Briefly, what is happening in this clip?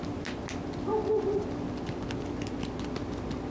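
Sharp plastic clicks and snaps as a two-piece Spigen phone case is pressed onto a smartphone.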